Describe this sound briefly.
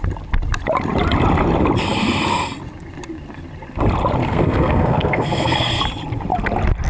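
Underwater breathing through a diver's regulator on surface-supplied air from a compressor hose.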